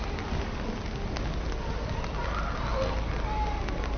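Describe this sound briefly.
Rainwater running in a street gutter along the curb: a steady watery wash with a few scattered small ticks.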